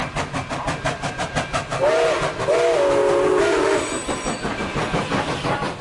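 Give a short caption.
Nickel Plate Road 765, a 2-8-4 Berkshire steam locomotive, running with a rapid, even beat.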